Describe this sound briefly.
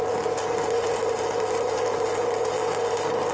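Stick welding with a 1/8-inch E7018 low-hydrogen electrode at 110 amps: a steady, continuous arc crackle and sizzle with a steady hum under it, as a straight bead is run along the joint.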